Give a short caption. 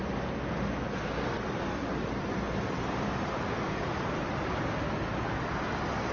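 Road traffic on a busy city road: a steady wash of engine and tyre noise, with low engine hums that swell and fade as vehicles pass.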